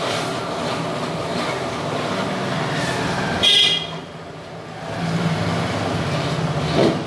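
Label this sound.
traffic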